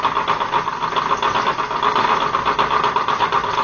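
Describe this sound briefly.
Castle Products Model B toy steam engine running slowly under steam: a steady mechanical running with a hiss of steam. It is short of pressure because the loose safety valve is venting steam, which is the owner's diagnosis.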